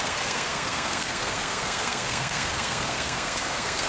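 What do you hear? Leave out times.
Steady rain, an even hiss with scattered drop clicks and a few brief louder knocks.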